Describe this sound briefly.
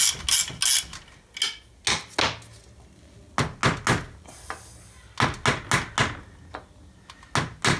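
Ratchet clicking in short runs of quick, evenly spaced clicks.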